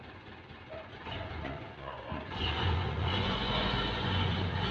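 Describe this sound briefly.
Jeepney's diesel engine running under load and revving.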